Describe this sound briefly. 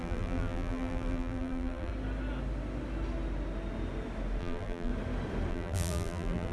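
Rail vehicle running through a tunnel.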